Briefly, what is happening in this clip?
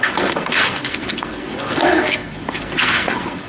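A clay-court tennis point.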